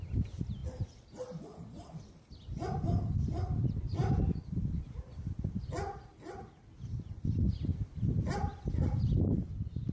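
Dogs barking, short barks in a few separate groups, over a low rumbling noise.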